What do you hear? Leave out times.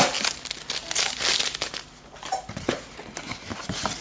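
Cardboard box flaps and paper inside rustling and crinkling as the box is opened and its contents handled.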